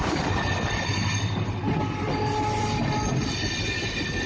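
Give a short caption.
Steel train wheels squealing on the rails, several high-pitched tones coming and going, over a steady rumble of the train rolling slowly through yard curves and switches, heard from on board.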